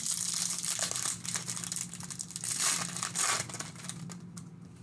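Foil wrapper of a Topps Series 1 baseball card pack being torn open and crinkled by hand, with the loudest rips about three seconds in. The sound then fades and cuts off suddenly near the end.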